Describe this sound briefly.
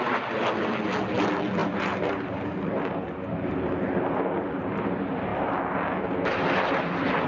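JF-17 Thunder fighter's single Klimov RD-93 turbofan flying a display overhead.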